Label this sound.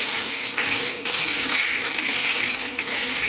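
aluminium foil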